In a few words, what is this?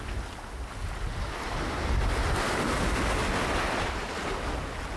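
ocean waves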